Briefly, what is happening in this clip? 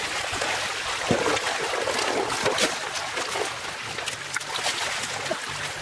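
Water running and trickling steadily out of a drain, with a few brief splashes.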